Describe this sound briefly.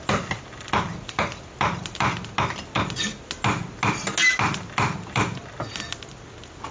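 Cleaver chopping boiled pork intestine on a wooden chopping block.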